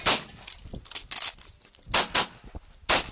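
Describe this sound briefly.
Semi-automatic pistol fired rapidly, about two dozen shots, mostly in quick pairs (two shots per target) with short gaps between strings.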